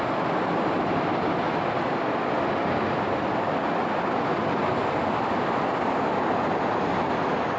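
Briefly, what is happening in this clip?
Steady outdoor roar of distant road traffic, even throughout.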